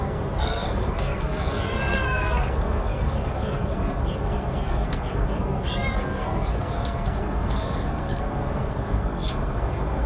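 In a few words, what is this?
cat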